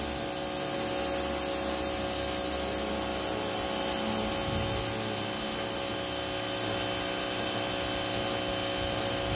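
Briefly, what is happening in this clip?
Parkside PHD 170 D2 electric pressure washer running steadily, its motor and pump giving a constant whine, with the hiss of the high-pressure water jet striking concrete paving stones.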